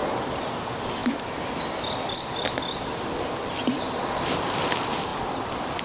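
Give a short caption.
Outdoor nature ambience: a steady noisy hiss with short, high bird chirps scattered through it and a few sharp ticks.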